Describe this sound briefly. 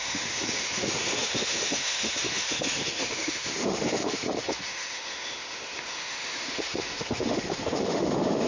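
Electric motor and gear drive of a wooden-chassis RC truck whining as it drives across loose sand. The pitch rises and falls with the throttle, and there are bursts of gritty noise from the knobby tyres churning sand.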